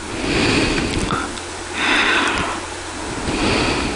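A person breathing close to the microphone: soft puffs of breath about every second and a half, with a faint click or two.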